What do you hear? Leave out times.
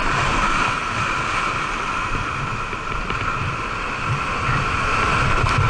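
Rushing whitewater heard from a kayak running a creek rapid, with uneven low thumps and splashes from paddle strokes.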